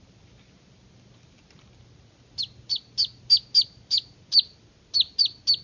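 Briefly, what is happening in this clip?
Newborn Muscovy duckling peeping loudly.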